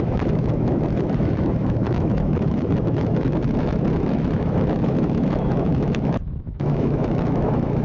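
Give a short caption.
Motorcycle riding at speed: wind rushing over the microphone over the engine's steady running.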